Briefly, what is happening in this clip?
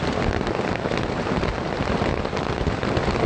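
Heavy rain falling steadily, the drops pattering on the camping tarp overhead.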